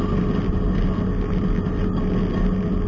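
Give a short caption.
Cat wheeled skid steer's diesel engine running steadily, with an even low hum and a faint steady whine.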